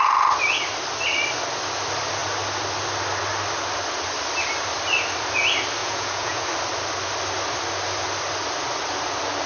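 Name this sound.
outdoor ambience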